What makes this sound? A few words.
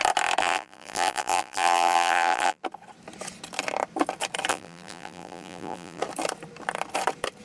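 tile scraping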